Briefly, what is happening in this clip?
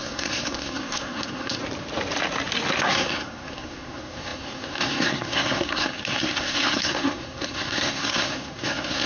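Scattered sharp knocks and cracks with short bursts of rustling as rocks are shifted and dry leaves, twigs and sticks are trodden on and handled on a rocky forest floor.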